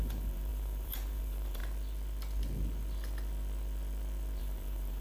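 A handful of faint, irregular computer keyboard clicks as digits are typed into a form field, one sharper click about half a second in, over a steady low electrical hum, with two soft low bumps near the start and just before the middle.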